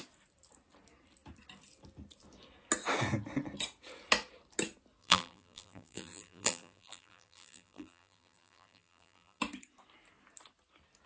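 Mouth sounds of someone eating spicy ramen noodles: irregular wet chewing clicks and smacks, with a louder stretch about two and a half seconds in.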